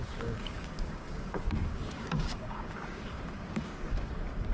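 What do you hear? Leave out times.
Paddling a small boat on a river: paddle strokes and moving water, with three sharp knocks spread through the stretch.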